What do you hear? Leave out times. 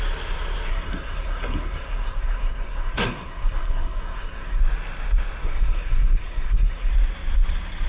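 Heavy diesel truck engine idling.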